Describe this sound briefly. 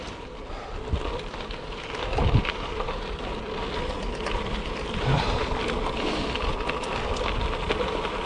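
Gravel bike riding over a gravel track.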